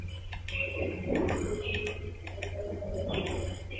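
Computer mouse clicking several times at irregular intervals, faint, over a low steady hum.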